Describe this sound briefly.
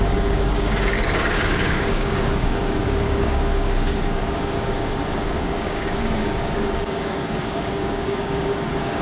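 A London double-decker bus running, heard from on board: a deep engine and road rumble that swells and eases, over a steady hum.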